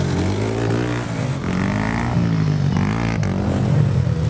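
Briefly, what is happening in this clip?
Dirt bike engines running and revving, their pitch rising and falling again and again.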